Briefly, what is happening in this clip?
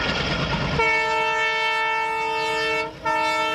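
Indian Railways diesel locomotive horn sounding three long chord blasts, with the engine rumbling under and between them. In the later part a long rake of passenger coaches rolls past, wheels clattering over the rail joints in a continuous roar.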